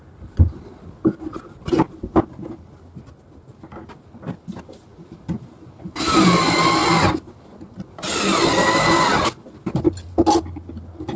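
Cordless drill driving screws into a wooden block in two runs of about a second each, its pitch sagging slightly as each screw bites. Short knocks of wooden pieces being handled on the bench come before and after.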